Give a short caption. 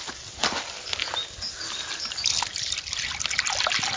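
Water trickling and pouring out of a tipped plastic bucket into a pond as live fish slide out with it, with small splashes.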